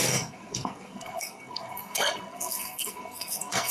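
Kitchen knife knocking and scraping against a stainless steel plate as watermelon rind is cut away: a sharp clack at the start, another about two seconds in and a third near the end, with fainter ticks between.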